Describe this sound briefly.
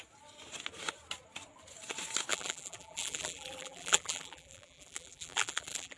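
Paper envelopes and rupiah banknotes rustling and crinkling as they are handled, in irregular short crackles.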